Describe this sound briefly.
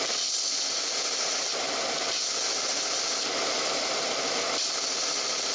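A few knocks and clatter.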